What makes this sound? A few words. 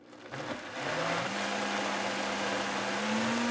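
blender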